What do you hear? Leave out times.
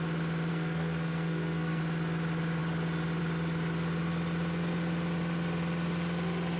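Diesel engine of a Mitsubishi dump truck labouring slowly through deep mud at steady revs.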